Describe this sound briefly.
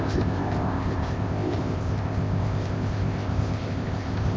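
Steady low rumble of city street ambience, with traffic noise.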